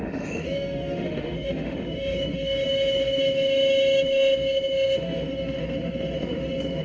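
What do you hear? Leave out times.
R/C plane's motor and propeller, recorded onboard with rushing air over the microphone.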